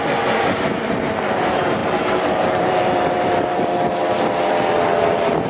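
Propeller engines of radio-controlled model biplanes in flight overhead: a steady engine drone that grows a little louder, then drops off near the end.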